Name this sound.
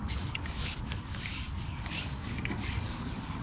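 rustling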